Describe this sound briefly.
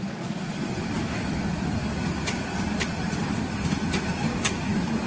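Bangladesh Railway intercity passenger coaches rolling past on the track as the train pulls out. A steady low rumble runs under frequent sharp clicks and clanks.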